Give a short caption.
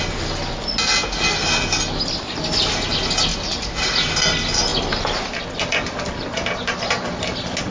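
Scattered light knocks and clinks of a glass jar vase of cut dahlias being handled and set on a slatted metal table, with rustling of the stems.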